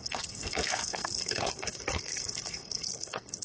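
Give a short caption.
Drink being poured from a plastic bottle into a plastic cup.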